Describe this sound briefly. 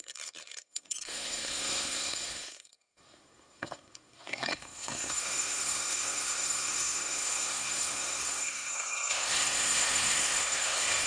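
Woodworking power tools running in turn as a wooden handle blank is cut and sanded: a scroll saw, a sanding drum and a belt sander, each a steady motor whine with wood rasping on the blade or abrasive.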